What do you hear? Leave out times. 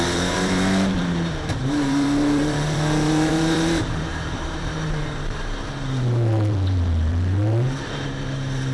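Mazda MX-5's 1.6-litre four-cylinder engine under hard driving, heard from inside the car. The engine note holds or climbs in each gear and drops at several gear changes.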